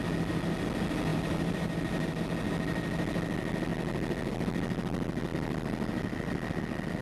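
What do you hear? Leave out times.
Helicopter in flight: loud, steady engine and rotor drone with a thin high whine held over it.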